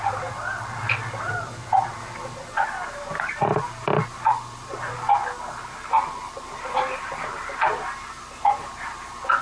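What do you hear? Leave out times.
Soft, irregular taps and clicks of a baby's fingers patting a tabletop while popping bubbles, with faint baby coos.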